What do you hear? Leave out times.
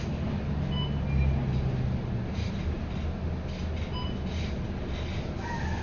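Interior running sound of a MAN NG363F articulated city bus with a Voith DIWA automatic gearbox: its diesel engine drones steadily.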